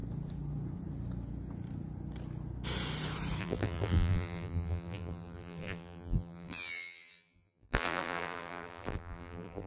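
Small ground fireworks going off: a hissing fizz starts about a third of the way in, then a short, loud whistle that falls slightly in pitch, followed moments later by a sharp bang with a crackling tail.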